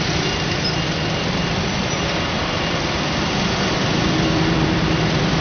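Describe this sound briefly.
Steady outdoor traffic noise from passing road vehicles.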